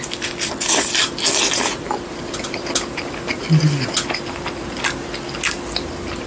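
Close-miked biting into a roasted Orleans-style chicken leg, with a cluster of crackly bites about half a second in, then wet chewing and lip smacks. A short hummed "mm" comes about three and a half seconds in, over a faint steady hum.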